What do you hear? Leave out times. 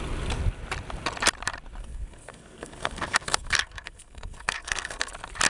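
Rattling, clicking and knocking from a bicycle ride, the camera being jolted over the road.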